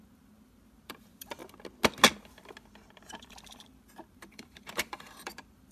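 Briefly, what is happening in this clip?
Small clinks and clatters of miniature toy kitchenware being handled.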